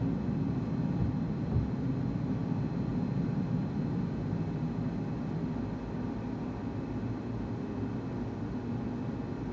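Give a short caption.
Inside the cabin of a Fokker 100 on its takeoff run: the steady noise of its two rear-mounted Rolls-Royce Tay turbofans at takeoff power with a steady hum, over the low rumble of the wheels on the runway.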